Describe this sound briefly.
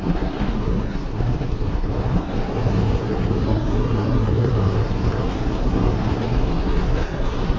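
Kawasaki Ninja 400's parallel-twin engine running under way, mixed with strong wind rushing over the microphone.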